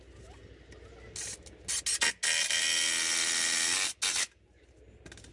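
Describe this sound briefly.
Cordless drill driving screws into wood. It gives a few short blips.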